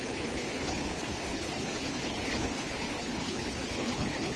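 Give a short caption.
Steady wind noise on the microphone over the wash of ocean surf breaking and running up the shore.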